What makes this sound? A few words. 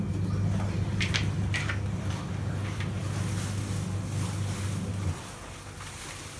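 kettle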